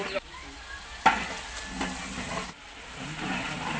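Metal spatula stirring and scraping thick curry in a large metal pot over a wood fire, with the food sizzling. One sharp metallic clank about a second in is the loudest sound.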